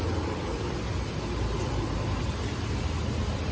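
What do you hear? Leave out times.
City street traffic: a steady low engine rumble.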